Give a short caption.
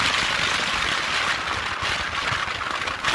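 Steady rushing noise of a motorcycle ride on the onboard microphone: wind and road noise, with a fine crackle throughout and no clear engine note.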